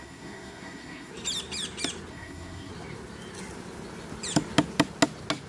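Honey bees humming steadily in an open hive box, with a few high chirps about a second in. Near the end, a quick run of about seven sharp clicks as a metal hive tool knocks against the wooden frames.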